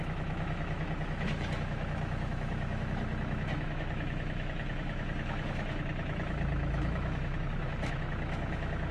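John Deere compact tractor's diesel engine running steadily under load as the front loader pulls a small tree out by a chain, with a deeper surge about six and a half seconds in. A few light clicks sound over the engine.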